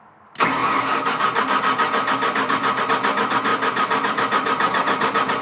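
Onan standby generator's engine cranking on its electric starter with a rapid, even pulsing and a starter whine, then the cranking stops near the end and winds down without the engine catching; the owner suspects it is not getting fuel.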